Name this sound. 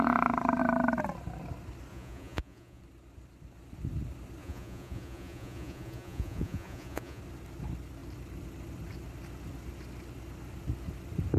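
animal call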